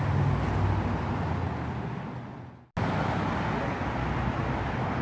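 Steady traffic noise from the freeway overhead and the street, with a low engine hum that fades out in the first half. About two and a half seconds in, the sound dips briefly to near silence at an edit cut, then the traffic noise comes back.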